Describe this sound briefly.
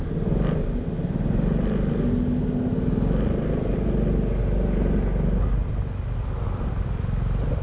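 Yamaha XMAX maxi-scooter's single-cylinder engine running steadily while riding, with road and wind noise throughout.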